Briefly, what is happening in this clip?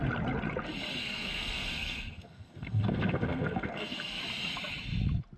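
Scuba diver breathing through a regulator underwater.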